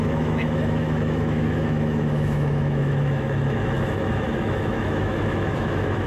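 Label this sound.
truck engine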